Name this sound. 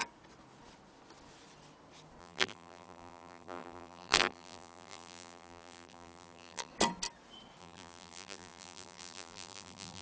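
sewing machine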